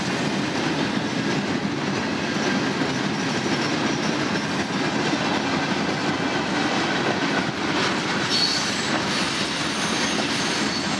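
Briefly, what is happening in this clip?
Freight train of tank cars rolling past: a steady rumble of steel wheels on rail, with clatter and high-pitched wheel squeal now and then.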